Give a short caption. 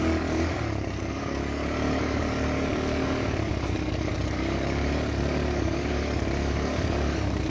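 Small vehicle engine running while driving along a dirt road. It holds moderate revs, with its pitch rising and dipping a little as the throttle changes.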